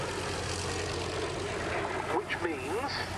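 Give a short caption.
A PBY Catalina's two Pratt & Whitney R-1830 Twin Wasp radial engines running during start-up, a steady low drone of engines and propellers.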